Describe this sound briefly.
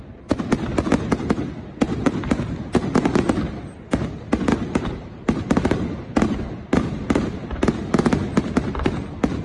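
Aerial fireworks bursting in rapid succession: a dense run of bangs and crackles.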